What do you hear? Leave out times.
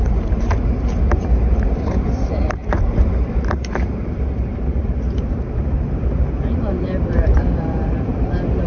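Steady low rumble of a car's road and engine noise heard inside the cabin, with indistinct voices now and then and a few sharp clicks.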